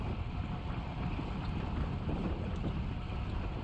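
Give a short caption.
Wind buffeting the microphone of a cyclist riding at speed on a road bike, a steady rushing noise heaviest in the low end.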